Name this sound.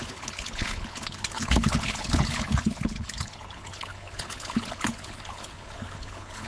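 water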